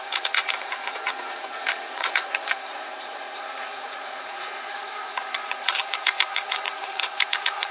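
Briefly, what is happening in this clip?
Kitchen knife chopping on a plastic cutting board.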